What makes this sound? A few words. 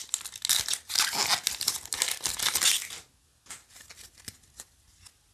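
foil wrapper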